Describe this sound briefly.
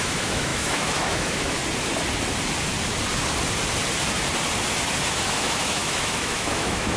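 Thunderstorm ambience.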